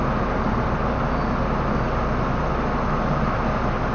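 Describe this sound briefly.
Tobu Railway electric commuter train running, heard from inside the passenger car: an even, steady rumble of wheels on rails and running gear.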